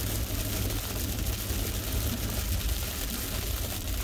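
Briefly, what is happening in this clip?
Heavy rain on a moving car during a thunderstorm, heard from inside the cabin over a steady low road and engine rumble.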